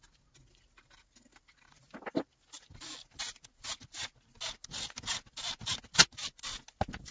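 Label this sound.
ratchet wrench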